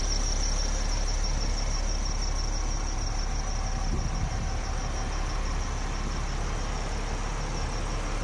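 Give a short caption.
MAN TGX 26.400 truck's straight-six diesel engine idling steadily.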